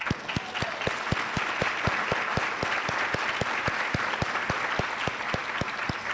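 Audience applauding, a steady patter of many hands, with one pair of hands clapping close to the microphone at about five claps a second. It starts at once and eases off slightly near the end.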